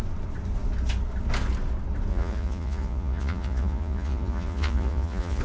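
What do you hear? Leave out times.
Mercedes-Benz Citaro CNG city bus under way: its gas engine and the road noise make a steady low rumble, with scattered short clicks and rattles.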